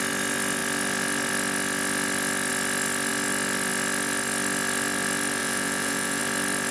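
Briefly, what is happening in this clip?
EPAuto 12V DC portable tire inflator's air compressor running steadily as it pumps up a car tire, a constant pitched mechanical drone.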